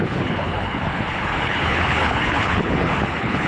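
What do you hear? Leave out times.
Steady roar of dense expressway traffic: cars and buses rolling past in several lanes.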